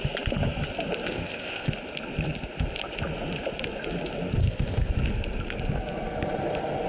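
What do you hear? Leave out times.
Underwater ambience picked up by a camera below the surface: a steady watery hiss with scattered sharp clicks and crackles, and low rumbles of water moving around the camera a few times.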